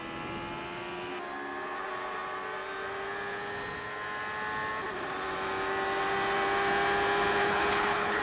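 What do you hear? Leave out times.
Indy car's turbocharged V8 engine running at high revs on an oval, its pitch sliding down and back up with the throttle.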